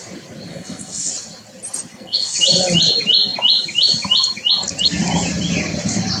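A bird calling: a quick run of about eight repeated high chirps, roughly three a second, each dipping slightly in pitch. After it, a faint low rumble.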